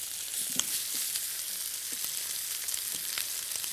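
Pieces of boiled beef shank searing in a hot pan, sizzling steadily with scattered pops and a few sharp clicks. The meat has just been turned so that its second side browns.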